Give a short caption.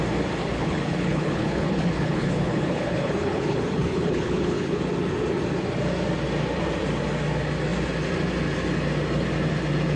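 Breddo high-shear liquefier running: its motor-driven bottom impeller and scrape-surface agitator churning liquid in the stainless steel vessel. A steady machine rumble with a low hum under a rush of splashing liquid.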